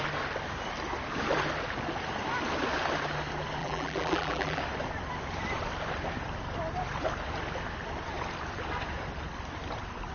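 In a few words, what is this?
lake waves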